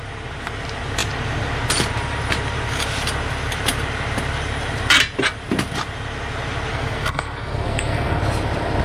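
Steady low vehicle-like rumble, with a few sharp metal clinks as loosened wedges and nuts from a truck spoke wheel are pulled off and set down, the strongest about five and a half seconds in.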